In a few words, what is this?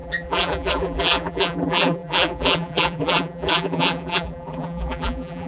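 ratchet wrench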